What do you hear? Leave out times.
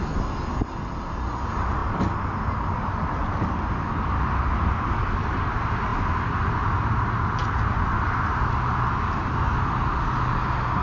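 Amysystems R3 power wheelchair rolling along pavement: a steady rumble of wheels and drive motors, with a few faint ticks.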